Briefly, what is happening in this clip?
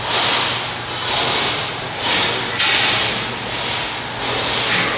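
Hard breathing of an athlete under exertion.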